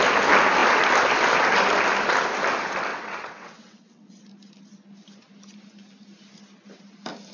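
Recorded applause, fading out about three and a half seconds in. Then a faint steady hum, and near the end two short knocks as a Victorinox Picknicker folding knife is set down on a surface.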